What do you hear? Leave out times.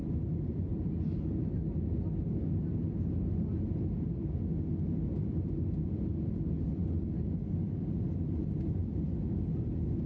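Steady rumble of jet engines and airflow heard inside the cabin of an Airbus A320 in flight, recorded from a window seat over the wing.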